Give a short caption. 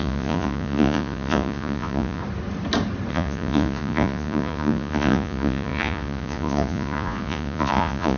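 Ceiling fan running at speed.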